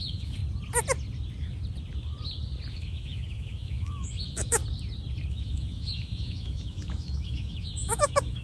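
A newborn goat kid gives several short, high, quavering bleats: a double one about half a second in, one midway and a few near the end. Steady bird chirping and a low wind rumble sit underneath.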